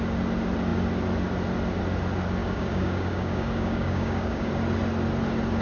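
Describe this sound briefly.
Steady hum of factory machinery, with low even tones, and a few short knocks scattered through.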